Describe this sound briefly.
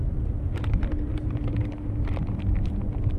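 Steady low rumble.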